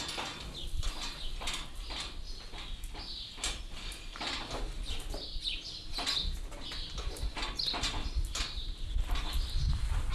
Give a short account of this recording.
On a farm yard in a cow shed. The sound of the animals moving in their boxes and the swallows inside the shed. At the end a whisteling boy crossing the yard. Knaphoscheid, Bauernhof, Kuhherde, Auf einem Bauernhof in einer Kuhscheune. Das Geräusch von den Tieren, die sich in ihren Stallboxen bewegen, und die Schwalben in der Scheune. Am Schluss ein Junge, der pfeifend den Hof überquert. Knaphoscheid, cour de ferme, étable à vaches, Dans l’étable à vaches d’une cour de ferme. Le bruit des animaux qui bougent dans leurs box et les hirondelles dans l’étable. A la fin, un garçon qui traverse la cour en sifflant. Project - Klangraum Our - topographic field recordings, sound objects and social ambiences